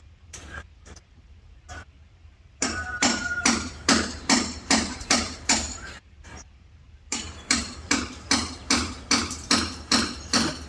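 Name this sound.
knocking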